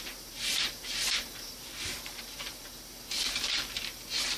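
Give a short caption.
Pages of a Bible being turned by hand.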